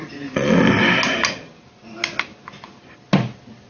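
Light clicks and a knock from a handheld paint thickness gauge being handled and set against a car door's paintwork, with a brief breathy vocal sound near the start.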